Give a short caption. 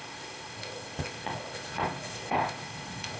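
Wooden spatula pressing and knocking a paratha against a hot tawa: four sharp knocks in two pairs, over faint sizzling of the ghee-brushed paratha cooking.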